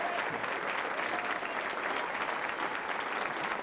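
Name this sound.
applause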